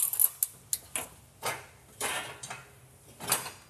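Stainless steel exhaust tubing and a pipe clamp handled and fitted together by hand: irregular light metal clicks, knocks and scrapes, busiest in the first half second, with further knocks around two and three and a half seconds in.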